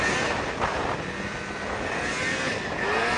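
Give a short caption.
Snowmobile engine heard from the rider's seat.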